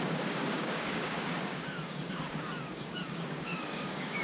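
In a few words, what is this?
waves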